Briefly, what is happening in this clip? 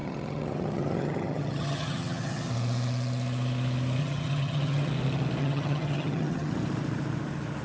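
Engines of classic American cars pulling away one after another, among them a 1966 Pontiac GTO's V8, swelling and fading as each car passes, with the engine pitch shifting as they accelerate.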